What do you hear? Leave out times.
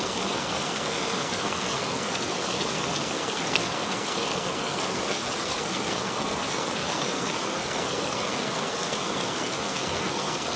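Steady rain falling on a surface: an even hiss with scattered louder drop ticks.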